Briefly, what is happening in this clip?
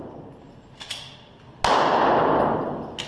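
Glock 17 9mm pistol firing rapid strings of shots, echoing in an indoor range.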